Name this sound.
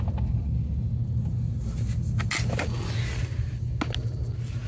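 clicks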